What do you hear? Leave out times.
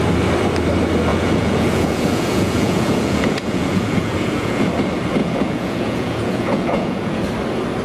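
EF65 electric locomotive hauling a rake of passenger coaches past a station platform: the steady noise of the train running by, with the wheels rolling and clacking on the rails.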